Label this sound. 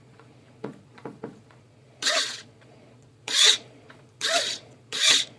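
model car motor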